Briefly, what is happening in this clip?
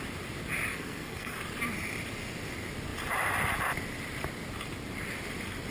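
Steady wind noise on the microphone over open water.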